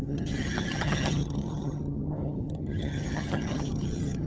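Fishing reel on a hooked fish giving a ratcheting whir in three spells of about a second and a half each, over a steady low rumble of wind and water.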